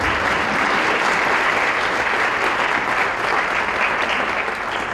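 Audience applauding, dense clapping that tapers off near the end.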